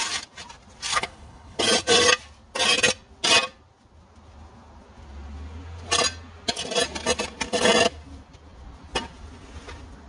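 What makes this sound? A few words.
scraping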